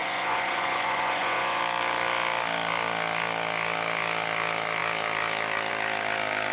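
Hilti SID 4-A22 cordless impact driver running in reverse, backing a 6-inch lag screw out of a wooden log through a nut-setter socket. It is a steady motor and drive sound, with a slight change in pitch about three seconds in, and it stops just before the end.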